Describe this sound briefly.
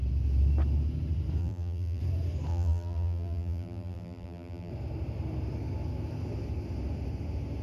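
Cabin ride noise of a 2008 NABI 40-SFW transit bus under way, its Caterpillar C9 inline-six diesel giving a low, steady drone.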